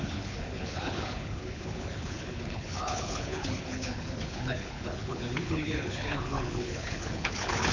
Kleiweg, Rotterdam, Netherlands - Sint Franciscus
Recorded inside Sint Franciscus Hospital using Soundman binaural microphones
Zuid-Holland, Nederland